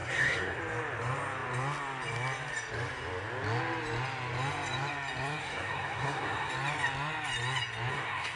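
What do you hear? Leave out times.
Two-stroke clearing saws (brush cutters) clearing brush under a power line, their engines revving up and falling back over and over as they cut, with more than one saw running at once.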